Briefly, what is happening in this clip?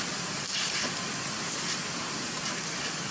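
Macaques scuffling on dry leaf litter.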